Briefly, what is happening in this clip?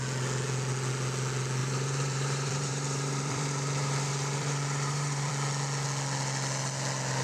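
John Deere farm tractor's diesel engine working at full throttle under load as it drags a weight-transfer sled.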